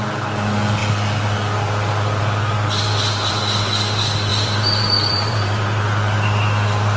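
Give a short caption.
A steady, loud low mechanical hum from running machinery.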